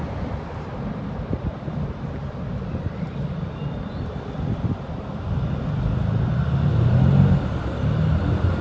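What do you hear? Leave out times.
City street traffic: cars driving past on a multi-lane road.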